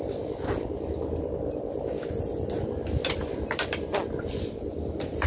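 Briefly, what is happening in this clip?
Steady hum of a small boat's engine idling.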